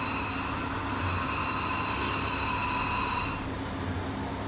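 Automatic clamp punching and bending machine running, with a steady high whine over a low hum; the whine cuts out about three and a half seconds in, leaving the even running noise.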